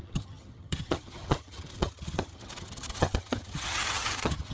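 Fireworks going off: a rapid, irregular series of sharp bangs and pops, with a burst of dense crackling about four seconds in.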